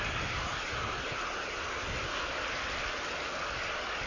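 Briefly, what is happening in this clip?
Wind rushing over the microphone and a steady hiss of tyre spray on a wet road while a road bike is ridden in heavy rain.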